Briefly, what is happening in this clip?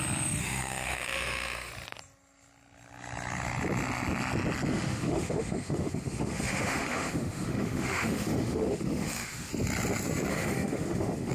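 Compass 700 radio-controlled helicopter flying aerobatics, its rotor and drivetrain whine rising and falling in pitch as it manoeuvres.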